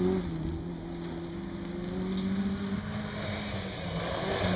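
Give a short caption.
Small 1400cc-class rally cars driven hard along a gravel forest stage: engine notes climbing and dropping through gear changes as each car goes by, over the noise of tyres on loose gravel.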